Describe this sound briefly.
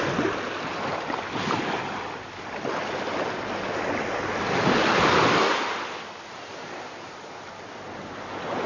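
Sea surf.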